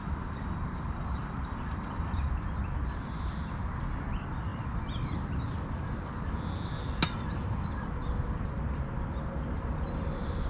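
Small birds chirping repeatedly in short high notes over a steady low rumble, with a single sharp click about six and a half seconds in.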